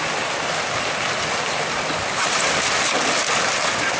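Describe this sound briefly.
Rustling and knocking of banana bunches being cut and handled among dry banana leaves and grass, with footsteps.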